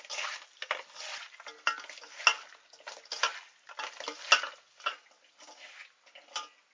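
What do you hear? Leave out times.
Small whole fish being mixed by hand with spices in a stainless steel bowl.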